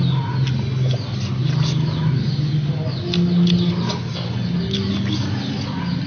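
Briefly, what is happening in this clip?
Eating sounds: sharp mouth clicks and smacks while chewing soft steamed egg.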